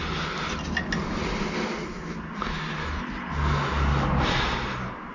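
Hands working a plastic scooter mudguard onto its fork mount, with faint scraping and rubbing of plastic, over a low rumble that swells about three and a half seconds in.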